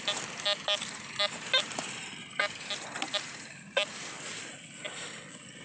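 Metal detector sounding short, pitched target beeps, about nine of them in the first four seconds, as its search coil is swept over stony ground.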